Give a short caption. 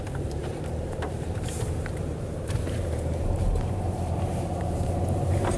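Car engine and tyre noise heard from inside the cabin while driving on a snow-covered road.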